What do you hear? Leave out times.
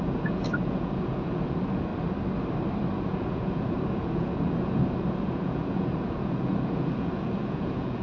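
Car driving along a road, heard from inside the cabin.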